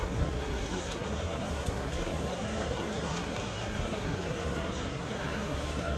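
Shallow creek flowing steadily over a gravel bed, an even rushing of water, with a few light clicks, the loudest near the end.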